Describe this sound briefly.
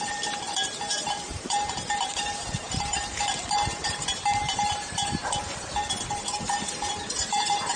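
Sheep bells on a grazing flock clinking and ringing unevenly, one mid-pitched bell note sounding again and again among the clinks.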